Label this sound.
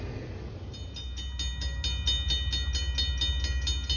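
train horn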